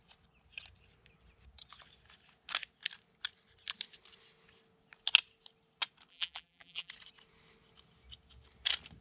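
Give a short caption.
Irregular clicks and light knocks of hard plastic from a suction-cup phone mount being handled and adjusted, its arm, joints and knobs being turned and snapped into place. Soft rustling lies between the clicks.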